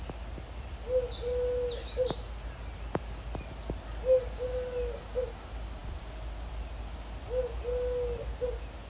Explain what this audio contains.
Soundscapes > Nature
Morning ambience with dove 07/03/2022
Morning ambience with dove
countryside, dove, farmland